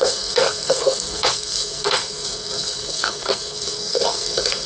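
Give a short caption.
Pumpkin fried rice stir-frying in a frying pan: a steady sizzle, broken by frequent taps and scrapes of a wooden spatula against the pan as the rice is turned over.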